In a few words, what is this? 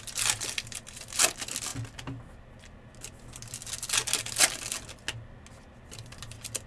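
card pack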